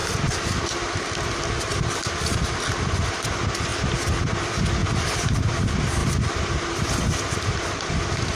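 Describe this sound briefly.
A sheet of paper being folded and handled by hand: soft rustles and crackles with irregular low bumps, over a steady background hum.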